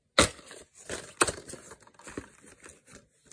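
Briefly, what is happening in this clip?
A plastic DVD case being opened and handled: two sharp snaps.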